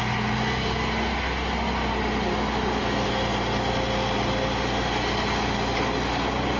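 Kobelco crawler excavator's diesel engine running steadily under hydraulic load as the arm dumps soil and swings back to dig, its note shifting a little about a second in.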